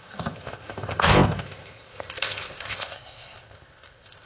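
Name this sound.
car door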